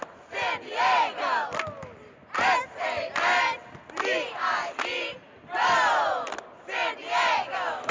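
A small group of young women's voices yelling short cheers together in repeated bursts, with hand claps between them, in a large, nearly empty arena.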